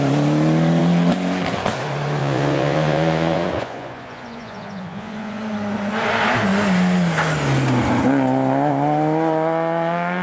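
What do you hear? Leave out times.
Rally cars passing one after another at speed, engines revving hard. Their pitch climbs through quick upshifts and slides down as they brake and downshift for the bend.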